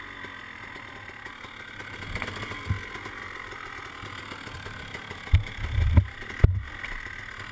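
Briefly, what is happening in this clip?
KTM 300 two-stroke dirt bike engine running at low throttle just after being restarted.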